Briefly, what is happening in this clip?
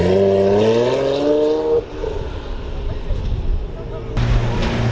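Supercar engines: a Lamborghini Murciélago's V12 idles with one rev that rises and falls.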